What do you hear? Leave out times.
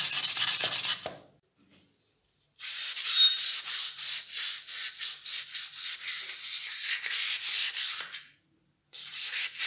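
Fine 1500-grit wet-or-dry sandpaper rubbed by hand over a bronze candlestick section, wet-sanding in back-and-forth strokes.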